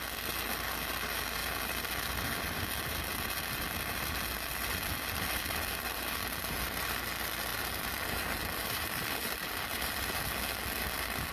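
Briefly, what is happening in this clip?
A few clicks and knocks.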